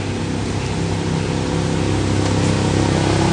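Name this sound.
vehicle engine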